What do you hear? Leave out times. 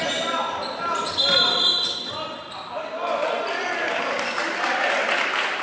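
Spectators and players talking and calling out in an echoing school gym, with a basketball being dribbled on the hardwood.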